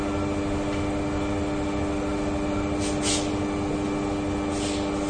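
Board eraser wiping across a whiteboard: several short wiping strokes about halfway through, then a longer, louder one near the end, over a steady low hum.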